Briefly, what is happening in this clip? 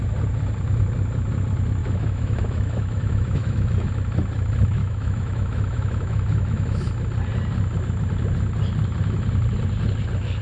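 Small wooden boat's motor running steadily with a low, even rumble.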